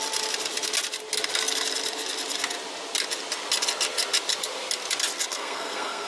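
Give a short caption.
Ratchet clicking in quick runs, with light metal clinks of socket and bolts, as the recoil starter cover bolts of a small engine are tightened; a faint steady hum lies underneath.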